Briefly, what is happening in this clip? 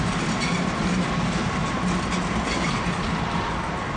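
ÖBB Cityjet (Siemens Desiro ML) electric multiple unit arriving on the station track.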